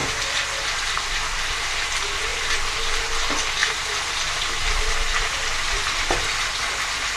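Onion and carrot sizzling in oil in a frying pan, with a few soft knocks as chunks of potato are dropped in on top.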